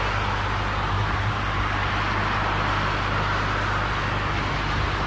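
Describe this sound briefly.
Distant steam locomotive working hard with a train.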